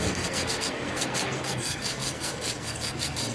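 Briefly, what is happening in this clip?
Paper rustling and rubbing with a few clicks.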